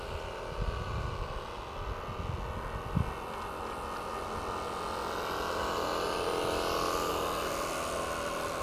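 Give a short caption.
Live-steam model speed boat's small steam engine and propeller running at speed, a steady mechanical whir with several held tones.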